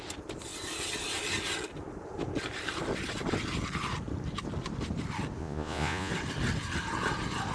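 Ice auger boring a hole through thick lake ice: a continuous grinding scrape that grows louder about two and a half seconds in.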